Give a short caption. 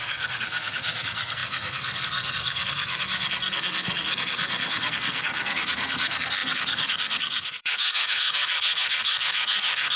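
Märklin H0 model steam locomotive running on three-rail track.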